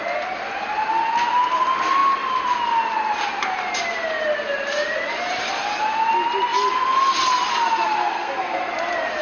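A siren wailing, its pitch rising and falling in slow sweeps of about five seconds each, with a few sharp cracks scattered through it.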